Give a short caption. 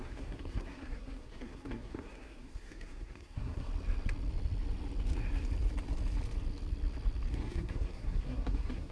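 Intense Recluse full-suspension mountain bike riding down rocky singletrack: tyres crunching over dirt and rocks, with scattered knocks and rattles from the bike.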